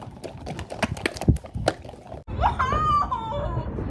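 A run of sharp clicks and knocks, like a phone and toys being handled. Then, after a sudden cut, a low rumble with a high, wavering cry that bends up and down in pitch.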